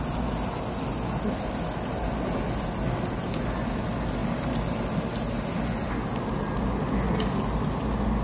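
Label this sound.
frying pan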